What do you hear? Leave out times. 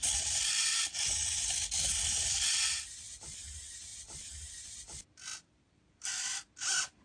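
Hobby servo motors in a 3D-printed InMoov robot head whirring as they drive its plastic gears and linkages.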